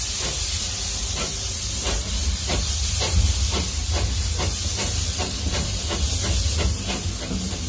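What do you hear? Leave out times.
Wiscasset, Waterville & Farmington No. 9, a two-foot-gauge Forney tank steam locomotive, rumbling and rattling along the track.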